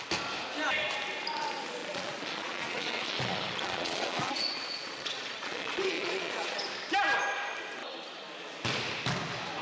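Futsal match sounds: the ball being kicked and hitting the hard court in sharp, irregular thuds, under players and spectators calling out.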